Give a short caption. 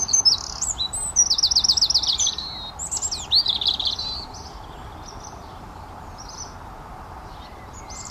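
Songbirds singing in repeated bouts of high, quick phrases and rapid trills, with short pauses between bouts, over a faint steady background hum.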